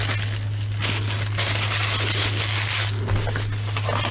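Packaging being handled: crinkling and rustling, loudest from about one to three seconds in.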